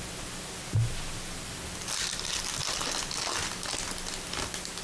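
A basketball card pack's wrapper being torn open and crinkled, a run of rustles starting about two seconds in, after a light thump about a second in.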